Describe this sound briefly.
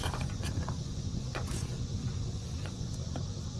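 Hand tools working bolts on an aluminium motor-mount bracket.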